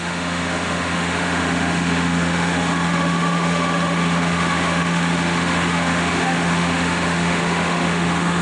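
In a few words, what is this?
train engine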